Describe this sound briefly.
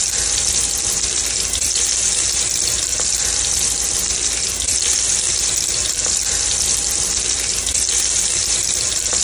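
Steady frying sizzle, a dense even hiss with faint scattered crackles.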